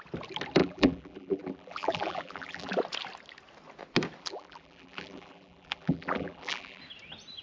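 A small fish splashing into the water as it is dropped from a kayak, followed by irregular knocks, clicks and small water splashes as a fishing rod, line and lure are handled against the plastic kayak hull.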